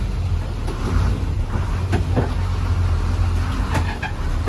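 Diesel lorry engine running at low speed, heard from inside the cab as a steady low rumble while the truck pulls in, with a few light clicks and rattles from the cab.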